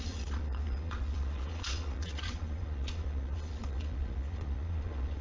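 A person chewing food, with scattered small clicks, the sharpest about two seconds in, over a steady low hum.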